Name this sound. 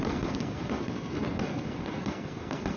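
firework barrage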